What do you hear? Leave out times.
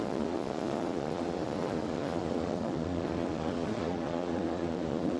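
Steady machinery noise of a log-handling yard with its overhead log crane and drum debarker running: a constant rush with a low hum and no distinct knocks.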